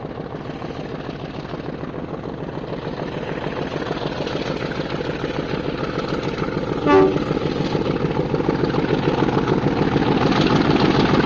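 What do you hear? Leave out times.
Class 50 diesel-electric locomotive with its English Electric 16-cylinder engine under power as the train approaches and passes.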